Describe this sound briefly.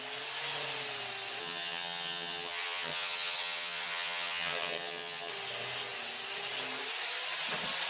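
Electric power tool running continuously through wood.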